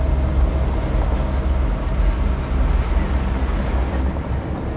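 Deep, steady rumble from a film's sound-design ambience, heaviest in the low bass; its hiss-like top end drops away about four seconds in.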